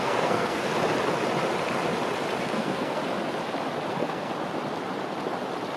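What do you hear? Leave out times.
Avalanche sweeping down a snowy mountainside.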